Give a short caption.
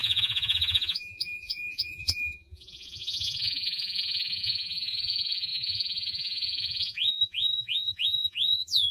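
Red-factor canary singing.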